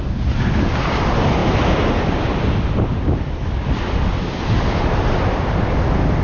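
Strong wind rumbling on the microphone over the steady wash of surf breaking on the beach.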